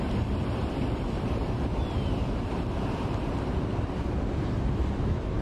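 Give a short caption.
Wind buffeting the microphone over the steady rush of fast-flowing spillway water, a loud, even noise with a heavy low rumble.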